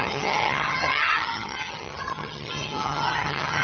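Many children's voices talking and calling out at once, overlapping into a steady chatter.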